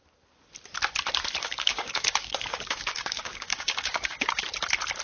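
Lemon-garlic-chive vinaigrette shaken hard in a tall lidded container: the oil, lemon and garlic slosh and rattle rapidly, starting about half a second in. Shaking it emulsifies the freshly added oil into the dressing.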